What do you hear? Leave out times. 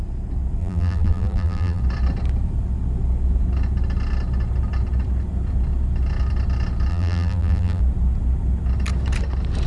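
Steady low rumble aboard a small fishing boat at sea.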